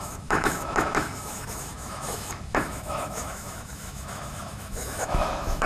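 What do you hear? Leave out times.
Chalk writing on a blackboard: faint scratching punctuated by a handful of sharp taps as the chalk strikes the board.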